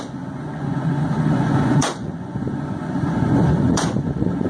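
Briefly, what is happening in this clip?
Hammer blows on a hot chisel, splitting a heated steel bar on the anvil for split-rein tongs.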